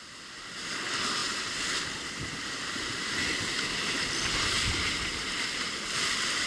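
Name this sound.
ocean waves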